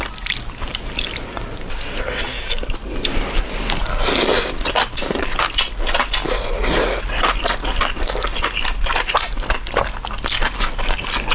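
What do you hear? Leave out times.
Close-miked eating: chewing fatty beef, enoki mushrooms and noodles in spicy broth, with many wet mouth clicks and a few louder slurps.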